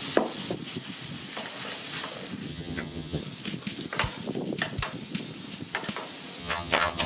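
Minced meat sizzling in a non-stick frying pan as a wooden spatula stirs and breaks it up, scraping and clicking against the pan. There are several quick sharp taps near the end.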